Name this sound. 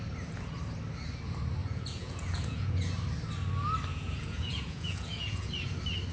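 bird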